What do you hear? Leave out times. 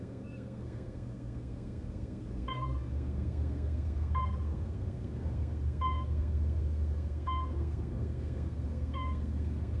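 Otis Series 1 traction elevator starting down and running, heard from inside the cab.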